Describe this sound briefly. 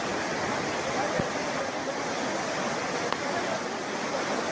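Steady, even rushing of fast-flowing floodwater.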